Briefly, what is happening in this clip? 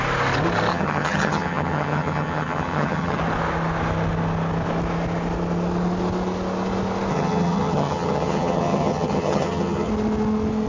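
Supercar engine running steadily at moderate revs while the car drives.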